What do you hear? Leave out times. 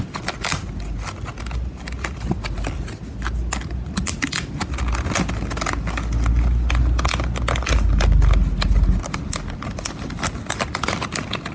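Stiff 9 mm plastic strapping band crinkling and clicking as it is threaded, pulled and tucked through a woven piece by hand, in irregular sharp ticks and scrapes.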